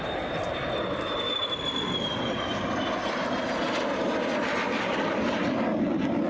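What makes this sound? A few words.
jet engine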